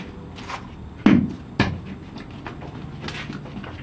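Bread dough slapped and pressed down by hand on a stone slab while being shaped into a flat loaf: a few dull thuds, the loudest about a second in and another half a second later, with lighter taps around them.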